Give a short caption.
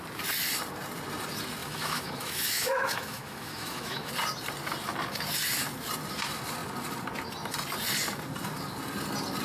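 Sewer inspection camera's push cable being drawn back by hand on its reel, with irregular rubbing and scraping and occasional clicks.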